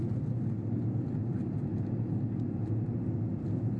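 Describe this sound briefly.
Steady cabin noise of an Airbus A330-300 airliner on descent: a low, even rumble of engines and airflow heard inside the passenger cabin, unchanging in level.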